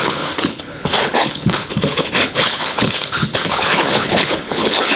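Scissors cutting through the packing tape and plastic wrap on a cardboard box, a dense run of quick crackling clicks and plastic rustling.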